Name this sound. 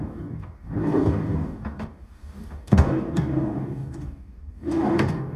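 drawer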